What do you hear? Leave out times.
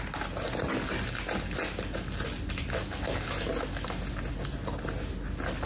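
White packing sheet and bubble wrap being handled and crinkled by hand during an unboxing, a steady run of irregular crackles and small clicks.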